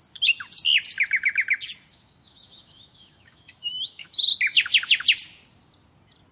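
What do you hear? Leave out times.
A small songbird singing.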